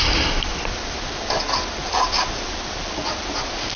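Marker pen writing on a white board: a few faint scratchy strokes in the first half, over a steady low background hum.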